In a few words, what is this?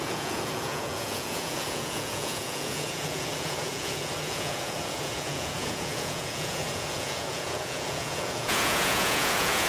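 jet engine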